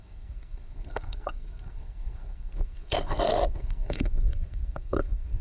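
Handling noise from an underwater camera: scattered clicks and knocks against the creek bed over a low rumble, with one loud crunching scrape about three seconds in and a few sharper knocks after it.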